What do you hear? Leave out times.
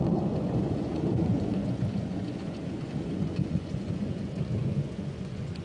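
Thunder from a night thunderstorm, with steady rain throughout.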